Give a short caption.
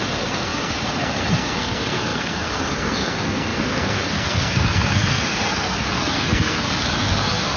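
Steady hiss of light rain falling outdoors.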